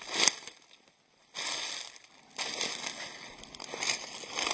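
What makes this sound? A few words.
footsteps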